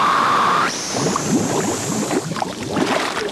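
Underwater sound: a steady hiss that cuts off about a second in, then rushing water and bubbling as air boils up through the water.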